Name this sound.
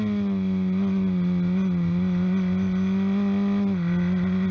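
race car engine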